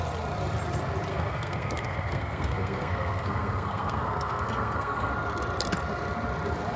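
Model trains running on a layout: a steady rumble with a held tone over it and a few faint clicks.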